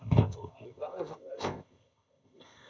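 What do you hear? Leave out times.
Minivan sliding door being unlatched by its outside handle and rolled open by hand.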